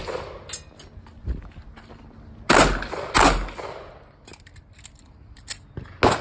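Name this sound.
pistol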